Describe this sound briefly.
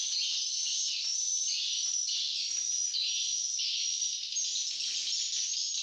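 Edible-nest swiftlets twittering: a dense, unbroken, high-pitched chirping chorus.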